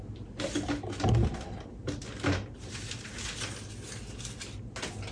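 Soft, irregular rustling and handling noises from fly-tying materials being searched through, with a dull knock about a second in and a small click a second later.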